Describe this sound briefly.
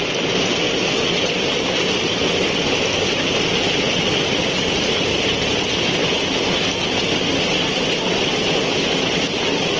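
Heavy rain pouring steadily, splashing on wet paving.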